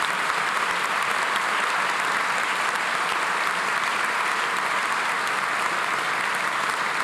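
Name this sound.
applause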